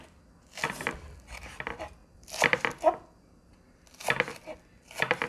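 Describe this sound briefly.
Kitchen knife cutting spring onions on a wooden cutting board. A dense run of very rapid strokes comes first.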